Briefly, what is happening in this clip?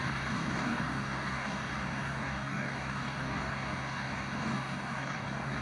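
Diesel farm tractor engine running steadily under load while it pulls a rotary tiller through a wet paddy.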